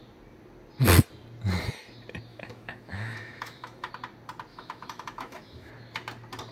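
Front-panel buttons of a Philips FX30 mini hi-fi system clicking as they are pressed over and over, with a loud thump about a second in. The unit gives no response: it does not switch on.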